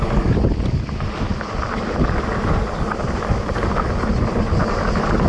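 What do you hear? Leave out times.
Steady wind noise buffeting the microphone of a camera riding along on a mountain bike, over the rumble and rattle of the bike's tyres rolling on a dry dirt trail.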